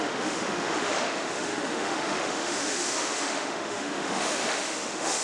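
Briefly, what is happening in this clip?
Steel rolling mill machinery running: a loud, steady din of rollers and steel bars on the roller table and cooling bed.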